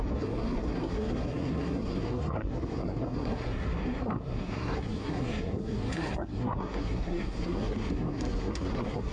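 Wind rushing over a GoPro's microphone as a mountain bike rolls fast down a dirt singletrack, with steady tyre rumble and a few sharp clicks and rattles from the bike.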